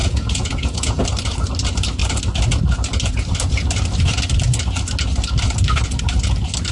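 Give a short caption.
Sea water lapping against the hull of a small wooden boat: a steady low rumble with many light, splashy ticks and a few soft low thumps.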